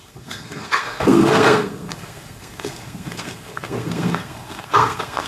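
Rustling and crinkling of a disposable diaper being handled and fastened on a baby monkey. A brief loud sound comes about a second in, and another sudden one near the end.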